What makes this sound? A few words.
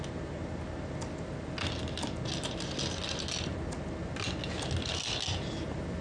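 Go stones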